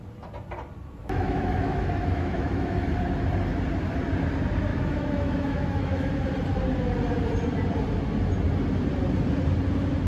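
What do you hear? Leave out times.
Inside a moving LRT train car: a loud, steady running rumble with a whine that slowly falls in pitch.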